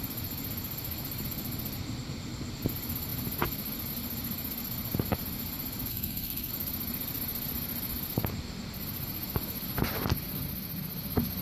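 Scattered sharp clicks and knocks, handling noise from a hand-held camera being moved about, over a steady low hum.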